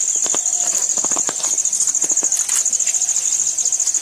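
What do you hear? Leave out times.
Dense insect chorus: a steady, high-pitched shrill drone that holds unbroken, with a few faint clicks now and then.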